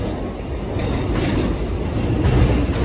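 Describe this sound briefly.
X'Trapolis electric train running loudly at the platform, a dense, steady rumble.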